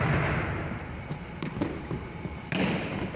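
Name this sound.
volleyball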